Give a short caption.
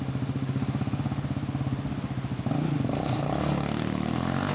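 Yamaha Raptor 700 sport quad's single-cylinder four-stroke engine running hard as it is ridden through wheelies and spins.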